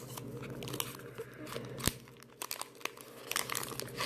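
Foil wrapper of a Pokémon trading card booster pack crinkling and tearing as it is peeled open by hand: irregular small crackles, with one sharper click about two seconds in.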